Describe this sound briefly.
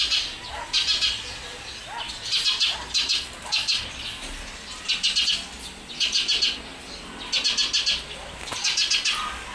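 A bird chirping over and over.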